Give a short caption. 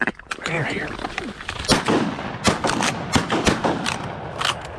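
Mallard duck call blown close by: a run of about eight loud quacks.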